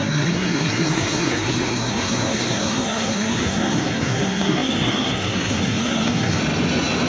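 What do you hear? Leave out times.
Four-engine Boeing 747SP jet on landing approach, its Pratt & Whitney JT9D turbofans running at approach power.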